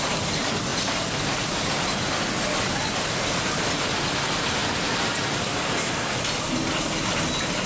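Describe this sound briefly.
Steady din of machinery on a motor stator production floor, a dense mechanical hiss and clatter.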